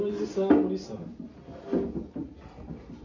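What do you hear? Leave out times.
Speech: a person talking in short phrases, with pauses between them.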